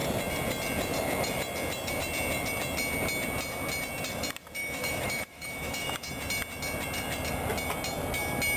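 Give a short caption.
Freight train of tank cars rolling past close by: a steady rumble and clatter of steel wheels on the rails.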